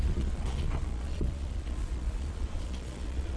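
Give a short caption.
Low steady rumble with a few scattered soft knocks, the handling noise of a handheld phone camera being moved about.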